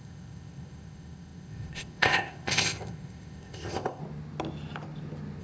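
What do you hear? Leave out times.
A few light clicks and taps of a metal try square and pencil being set against small pieces of timber on a workbench.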